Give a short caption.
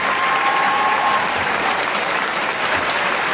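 Concert hall audience and orchestra players applauding: steady, dense clapping.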